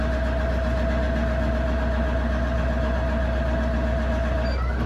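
Steady mechanical hum with a single slightly wavering tone, cutting off near the end.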